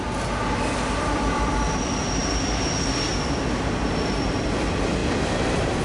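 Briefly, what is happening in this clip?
Double-stack intermodal freight train rolling past close by: steady noise of the well cars' wheels on the rails.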